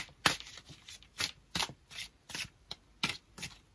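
A Klimt Tarot deck shuffled overhand, one packet dropped onto the other: a run of short, papery card slaps, about two a second.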